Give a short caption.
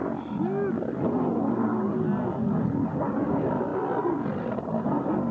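Several lions fighting, a maned male and lionesses growling and snarling over one another without a break.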